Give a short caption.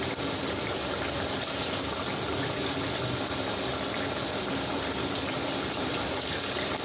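Batter-coated chicken pieces deep-frying in hot oil: a faint, steady sizzle with scattered small pops and crackles.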